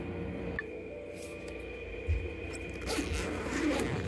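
A power-tool kit box being opened and its contents handled: a small click about a second in, then a short scraping rush near the end, over a faint steady hum.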